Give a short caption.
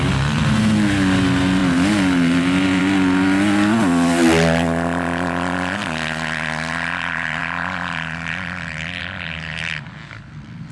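Motocross bike engine running close by, revving up and down.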